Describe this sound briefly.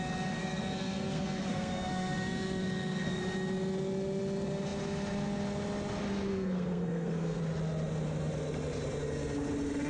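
Two-stroke racing moped with a variator running flat out, heard onboard.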